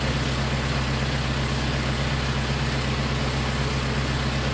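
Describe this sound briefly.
Massey Ferguson 165 tractor engine idling steadily.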